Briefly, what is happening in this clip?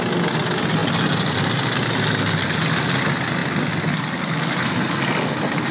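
Several Shelby Cobras' Ford V8 engines idling loudly together, the pitch swelling now and then with light revs as the cars pull away.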